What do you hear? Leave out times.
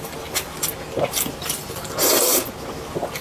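Close-up eating sounds: a steady run of small wet clicks and smacks of chewing.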